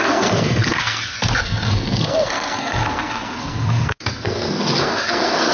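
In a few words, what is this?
skateboard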